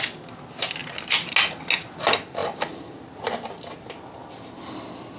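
Light metallic clicks and taps, about a dozen in irregular succession, as locking C-clamp pliers are set on a Porsche G50 pedal cluster to press a pin into the pedal shaft; quiet for the last couple of seconds.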